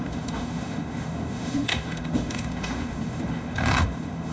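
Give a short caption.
A paper exam booklet being handled and its pages turned on a desk: a few brief rustles and taps over a steady low room hum.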